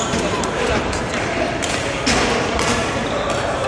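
Badminton rackets hitting shuttlecocks in a reverberant sports hall, a string of sharp clicks, the loudest about two and a quarter seconds in, over indistinct voices.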